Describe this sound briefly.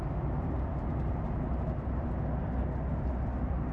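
Steady cabin noise of a Boeing 737 MAX 9 at cruise: the even rush of airflow and the CFM LEAP-1B engines, heard inside the cabin. A few faint light clicks.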